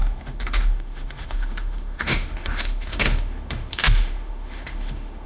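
Cooked king crab shell cracking and snapping as it is broken apart by hand. There are several sharp cracks over a few seconds, the loudest about three and a half seconds in, over dull handling bumps.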